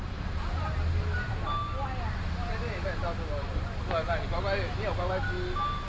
Guangming Rd., Beitou - in the roadside
Standing on the roadside, In front of a convenience store, Binaural recordings, People coming and going, Sony PCM D50 + Soundman OKM II
Beitou District, Taipei City, Taiwan